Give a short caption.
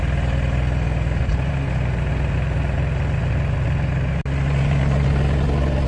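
Engine of a highway guardrail pile driver running steadily at idle, with a steady low drone.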